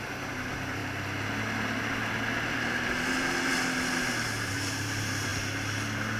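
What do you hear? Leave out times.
Jet ski engine running steadily as it drives a flyboard through its hose. Its pitch rises and falls a few times with the throttle.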